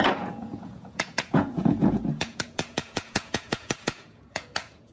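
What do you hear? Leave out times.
Irregular clicks, taps and knocks of a screwdriver and metal housing parts as an electric hammer drill is worked on and reassembled.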